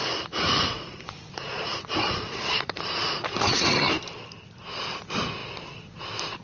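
Bubble wrap being handled and pulled around a belt, rustling and crinkling in uneven swells with a few sharp clicks.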